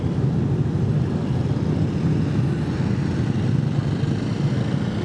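Steady motorbike engine and street traffic noise, heard from a moving motorbike riding among many scooters.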